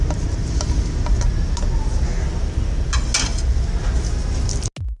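Steady low kitchen rumble under light clicks and taps of a bowl and silicone spatula against a non-stick pan, with a louder clack about three seconds in. It cuts out near the end.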